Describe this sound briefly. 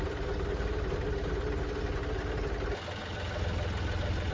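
Diesel engines of a backhoe loader and farm tractors running steadily.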